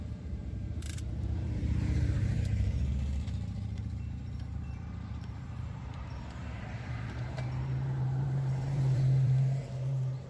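Electric motors and gearboxes of a 1/16-scale RC excavator whirring as its boom and arm raise and lower, a steady hum that grows louder near the end. A sharp click about a second in.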